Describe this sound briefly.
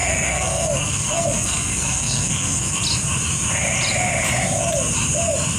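Steady high-pitched drone of insects.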